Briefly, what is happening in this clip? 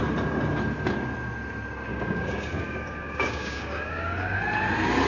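Heil Rapid Rail automated side-loader garbage truck at work: the diesel engine revs up and down under a rising and falling hydraulic whine as the arm grabs, lifts and dumps carts, with a few sharp hisses or bangs.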